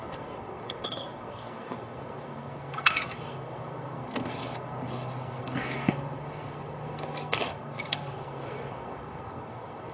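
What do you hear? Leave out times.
Perforated metal lids being unscrewed from glass mason feeder jars and set down on wooden hive bars, with scattered clicks, clinks and scrapes of metal and glass.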